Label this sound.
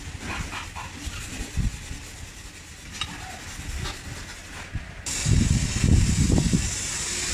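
power tool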